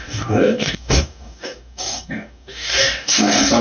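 A few short, scattered knocks and shuffles from a man moving about and picking up a thin plywood board, then a man starts speaking near the end.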